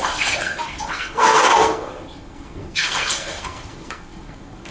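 Ice-bath water splashing and sloshing in a bathtub as a person stands and climbs out, with one loud splash about one and a half seconds in and a smaller one around three seconds in.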